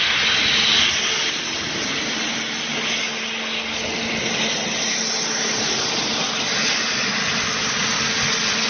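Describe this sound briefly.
A five-axis high-pressure waterjet cutting through 40 mm aluminium honeycomb: a loud, steady hiss of the jet, with a faint steady hum underneath.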